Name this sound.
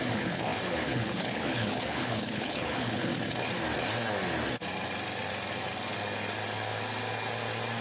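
chainsaw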